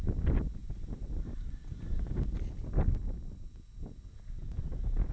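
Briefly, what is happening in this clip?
Wind buffeting a body-worn camera's microphone as a low rumble, with irregular footsteps and knocks on the riveted steel girder of an old railway bridge.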